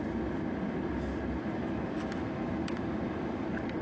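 Steady low rumble and hum of a car at idle, heard from inside its closed cabin, with a few light clicks in the second half.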